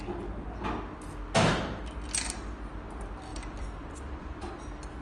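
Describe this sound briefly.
Metal parts of an inline diesel injection pump clinking and tapping as they are handled with pliers.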